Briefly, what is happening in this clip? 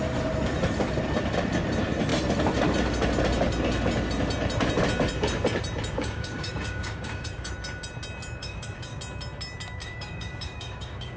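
Grade-crossing bell ringing rapidly and steadily while a BNSF diesel locomotive's air horn sounds five chord blasts, three long, one short, and a final long one, as it approaches the crossing.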